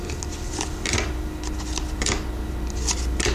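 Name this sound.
trading cards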